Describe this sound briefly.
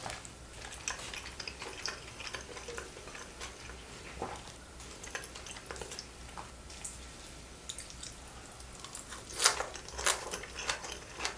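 Close-miked eating sounds: chewing, wet mouth sounds and light clicks of metal chopsticks against dishes.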